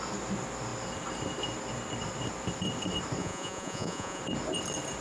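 Light taps and scrapes of wire screen mesh being worked into a glass jar over small stones, a few soft clicks near the end. Behind them, insects chirping steadily.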